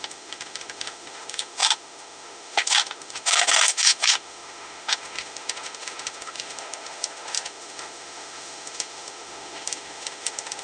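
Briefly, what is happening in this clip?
Metal engine parts and hand tools clinking and clattering as a small engine is handled and reassembled on a workbench, in scattered clicks with two louder rattles.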